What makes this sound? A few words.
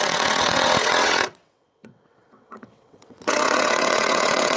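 cordless drill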